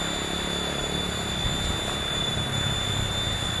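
Steady outdoor background noise with a constant high-pitched whine; no distinct handling sounds stand out.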